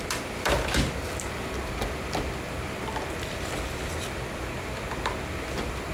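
Light plastic clicks and taps from handling a refillable ink cartridge and a priming syringe: a few sharp clicks in the first second, the loudest about a second in, then scattered faint ticks over a steady low room hum.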